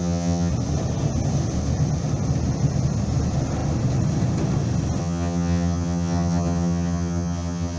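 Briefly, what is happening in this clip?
Large Corsica Ferries car ferry's engines running as it moves slowly past at close range: a steady low rumble with a steady high hiss over it.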